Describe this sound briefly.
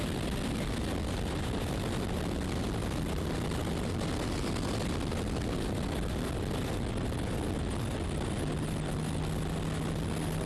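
Motorcycle engine running under way, its pitch dropping and rising with the throttle through the bends, under heavy wind rush on the microphone.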